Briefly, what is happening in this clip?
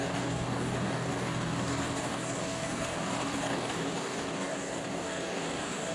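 John Deere 5075E tractor's three-cylinder diesel engine idling steadily, warmed up close to operating temperature.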